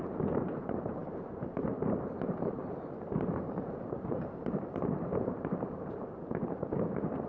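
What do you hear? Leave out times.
Many aerial fireworks going off at once: a dense, unbroken run of bangs and crackles as shells and rockets burst overhead.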